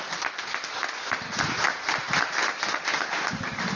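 Audience applauding, with individual sharp hand claps standing out over the general clapping.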